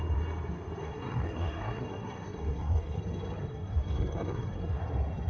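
Alouette III helicopter flying overhead in a display: a steady rumble of rotor and turbine with a thin, constant high whine.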